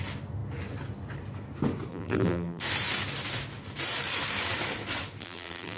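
Aluminium foil crinkling and crackling in uneven bursts as a sheet is pulled off the roll and pressed and crimped around the rim of a steel bowl. There are two sharp clicks about one and a half seconds in.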